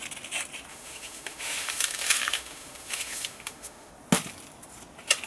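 Black plastic plant pot being squeezed and tapped upside down to free a pot-bound thyme root ball: scattered crackles of flexing plastic and rustling compost, with one sharp knock about four seconds in.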